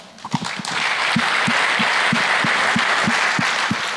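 Audience applauding in a large hall, building from about half a second in and then holding steady, with faint low knocks repeating about three times a second underneath.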